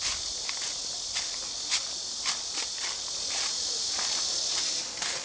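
Irregular footsteps and taps over a steady, high-pitched insect buzz.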